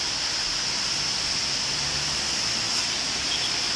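Steady outdoor noise with no distinct events, and a low rumble swelling briefly about two seconds in.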